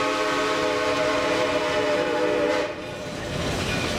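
Shay steam locomotive's whistle blowing one long, steady blast of several notes at once, which cuts off abruptly about three seconds in. The running noise of the train rolling along the track follows.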